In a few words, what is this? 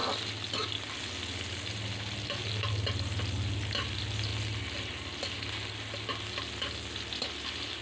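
frying onions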